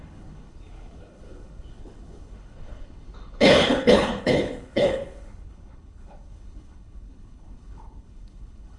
Part two of the formal tea meditation. After a short period of sitting meditation, Brother Phap Xa leads an incense offering, touching the earth (prostrations) and is joined in the refrains by participants. The participants bow to each other as a mark of gratitude repeating inwardly the line: A lotus to you, Buddha to be. Brother Phap Lich then prepares the tea and participants pass the cups around the group, bowing before receiving the tea. (Sennheiser 8020s either side of a Jecklin Disk on SD MixPre6)